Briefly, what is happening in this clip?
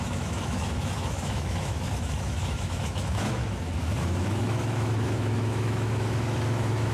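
Drag cars' engines, a black Camaro and a blue Nova, idling on the starting line with several short throttle blips.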